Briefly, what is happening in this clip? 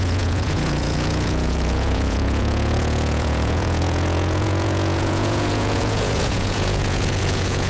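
Onboard sound of a motorcycle at speed on a racetrack.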